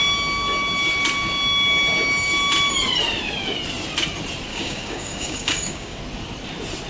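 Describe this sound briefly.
Biscuit packaging line with a thermal transfer overprinter running.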